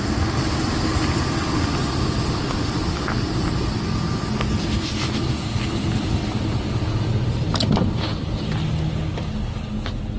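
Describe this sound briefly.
Chevrolet Express box truck engine idling steadily with a low, even hum.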